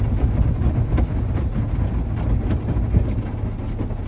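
Automatic tunnel car wash heard from inside the car: a steady low rumble of the wash machinery and spraying water, with scattered light slaps and knocks as the hanging cloth wash strips sweep across the windshield and body.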